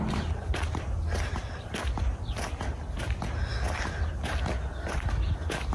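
Flip-flops slapping on asphalt with each step of a walk, about two steps a second, over a steady low rumble.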